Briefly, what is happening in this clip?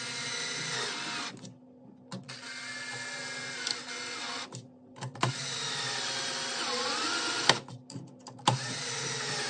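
Cordless drill-driver driving screws into wall anchors one after another.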